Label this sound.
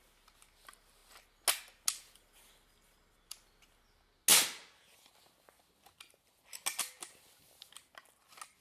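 air rifle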